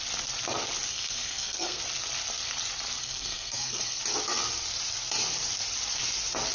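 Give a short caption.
Sliced onions frying in hot oil in a metal kadai.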